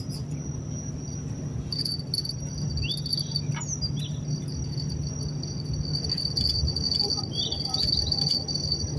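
Insects trilling steadily at a high pitch, with a low steady hum underneath and a few short high chirps.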